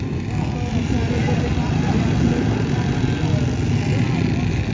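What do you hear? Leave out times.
Many motorcycle and scooter engines running together as riders idle and move along the street, a steady dense rumble with people's voices mixed in.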